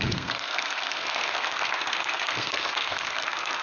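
Audience applauding, a dense patter of many hands clapping at a steady level.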